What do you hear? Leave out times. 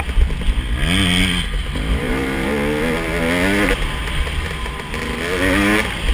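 Dirt bike engine heard from on the bike, its revs rising and falling over and over as the throttle opens and closes along the trail. Low wind rumble on the microphone and scattered sharp knocks from the bike jolting over bumps.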